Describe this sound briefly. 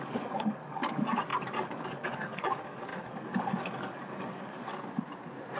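Western WideOut XL snowplow blade pushing and scraping through packed snow, heard from inside the truck cab.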